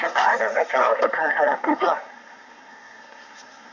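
A ham radio operator's voice received in single sideband through the BITX40 transceiver's speaker, sounding thin and narrow. The voice stops a little after two seconds in, leaving a steady faint receiver hiss while the set is tuned.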